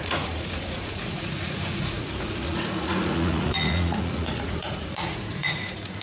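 Metal spoon scraping and clinking against a glass bowl in scattered sharp clicks as thick oats omelette batter is pushed out onto a hot griddle, over a faint steady sizzle.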